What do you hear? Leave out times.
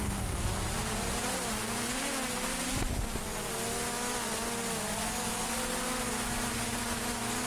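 DJI Mavic drone's propellers and motors whining steadily in flight.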